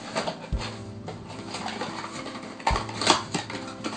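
Cardboard packaging handled and pulled out of a product box: rustling, scraping and a few short knocks, the loudest pair about three seconds in.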